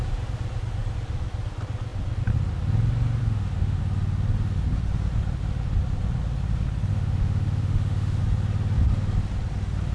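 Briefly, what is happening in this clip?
Triumph Bonneville T120 parallel-twin motorcycle engine running under way, a steady low rumble.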